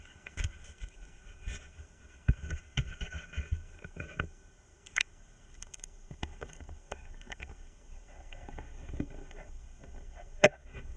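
Water sloshing and knocking against a GoPro's waterproof housing as it is dipped at the surface and held underwater, with muffled underwater rumble and scattered clicks and bumps. One sharp knock stands out near the end.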